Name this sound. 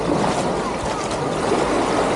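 ocean waves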